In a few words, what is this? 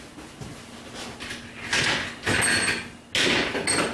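hand tools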